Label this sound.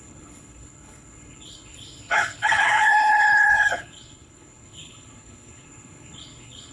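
rooster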